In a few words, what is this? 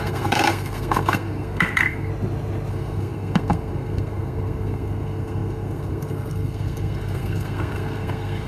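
water pouring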